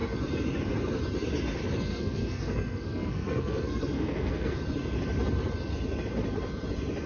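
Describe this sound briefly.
Double-stack intermodal freight cars rolling past: a steady, loud rumble of steel wheels on rail, with a thin steady high tone above it.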